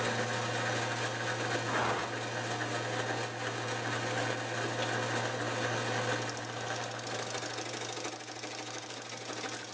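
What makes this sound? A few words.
wood lathe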